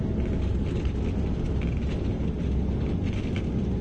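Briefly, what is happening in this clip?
Turboprop airliner's engines and propellers running loud, heard from inside the cabin, with the landing gear wheels rumbling on the runway during the landing roll.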